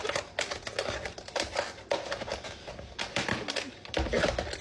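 Clear plastic lid being pressed and snapped onto a plastic meal-prep container: a run of sharp clicks and crackles.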